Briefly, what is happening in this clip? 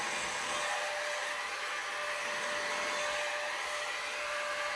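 Electric heat gun running steadily, a blower hiss with a steady whine, played over wet epoxy resin to pop surface bubbles.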